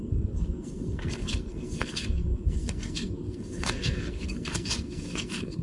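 Baseball trading cards being flipped one by one off the front of a stack into the other hand. Each card gives a faint slide and click, unevenly, about two or three a second, over a low steady background rumble.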